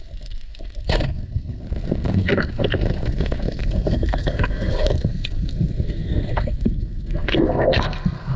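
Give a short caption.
Muffled underwater rumble and knocks from a freediver's camera during a spearfishing dive.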